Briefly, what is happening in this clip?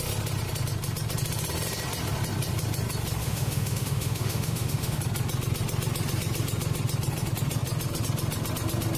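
Kawasaki Ninja RR 150's single-cylinder two-stroke engine idling through its stock exhaust with the silencer gutted out. The sound is a loud, steady, fast pulsing.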